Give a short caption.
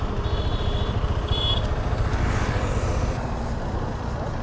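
Motorcycle moving slowly, heard from an action camera mounted on the bike: a steady low rumble of wind buffeting the microphone over the engine and road noise.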